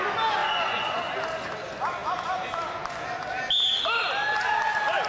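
Overlapping shouting and chatter from many voices in a large gym, with a short high tone about three and a half seconds in.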